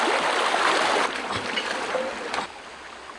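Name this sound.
stream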